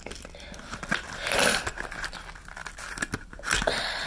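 Stiff plastic pen packaging being torn and crinkled open by hand: irregular rustling and crackling, with a sharp snap near the end.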